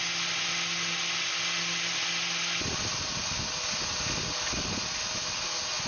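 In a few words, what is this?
angle grinder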